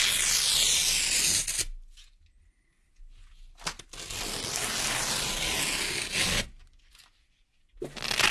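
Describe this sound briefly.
White Velcro (hook-and-loop) strips being peeled off a red Velcro backing.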